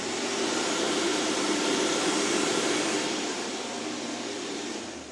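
Bobrick Eclipse electric hand dryer running: a loud rush of air over a steady motor hum, starting abruptly and dying away over the last couple of seconds.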